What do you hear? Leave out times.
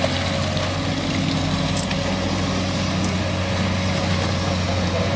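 Komatsu PC200-8 amphibious excavator's six-cylinder diesel engine running steadily as the long arm swings and digs, its pitch shifting slightly a few times.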